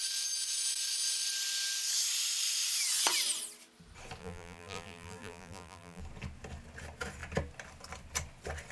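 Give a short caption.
DeWalt plunge router running under load as its half-inch bit cuts box-joint fingers in cedar through a dovetail jig, a steady high whine that dips slightly now and then as the bit bites.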